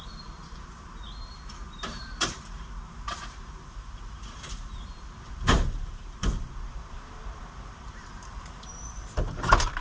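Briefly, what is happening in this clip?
A series of separate sharp knocks and clunks over a low rumble.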